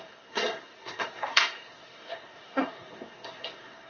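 Handling noise as something is picked up and moved: about five sharp knocks and clicks spread over the first three seconds, the loudest about one and a half seconds in, then quiet.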